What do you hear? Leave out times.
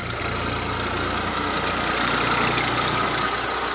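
Massey Ferguson 1035 DI tractor's three-cylinder diesel engine running steadily under load while it pulls a mounted disc plough, growing gradually louder.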